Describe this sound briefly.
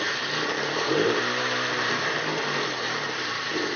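Small Honda-clone minibike engine being started: a few short sputtering tries.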